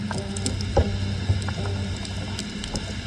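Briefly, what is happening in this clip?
Underwater ambience picked up by a GoPro in its waterproof housing on the seabed: scattered faint clicks and crackles over a steady low hum.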